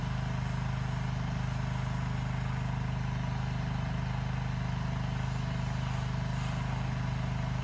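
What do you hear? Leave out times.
Pressure washer motor running steadily at constant speed, a loud even hum, with the hiss of the spray over it.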